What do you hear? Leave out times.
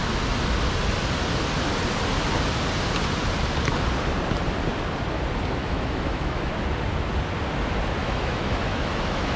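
Steady rushing of water from the Akiu Ōtaki waterfall, an even, loud wash of noise, with a few faint clicks.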